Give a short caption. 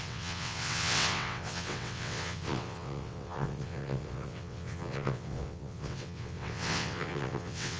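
A soapy foam sponge squeezed and wrung in a sink of suds.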